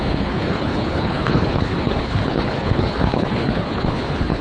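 Steady hiss with scattered crackles and a faint, steady high whine, with one sharper click about one and a half seconds in: the background noise of an old film soundtrack running with no speech.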